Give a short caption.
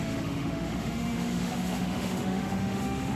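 Interior sound of a MAN NG312 articulated bus, with its MAN D2825 diesel drone and the whine of its ZF 5HP590 automatic gearbox. The whine rises as the bus pulls away and drops back at each gear change.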